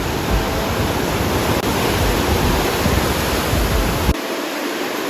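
Ocean surf breaking and washing in over a shallow sandy shore: a steady rush of water, with wind buffeting the microphone until about four and a half seconds in.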